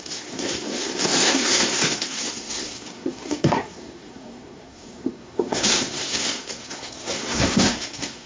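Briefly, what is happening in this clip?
Tissue paper crinkling and rustling in several bursts as it is folded back from a cardboard shoebox.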